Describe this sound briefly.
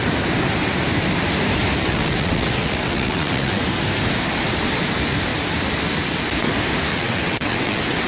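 Steady rushing noise of ocean waves and surf.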